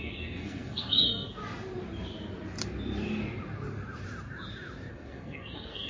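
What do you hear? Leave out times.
Small birds chirping and calling on and off, faint.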